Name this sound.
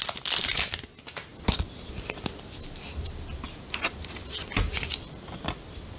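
card pack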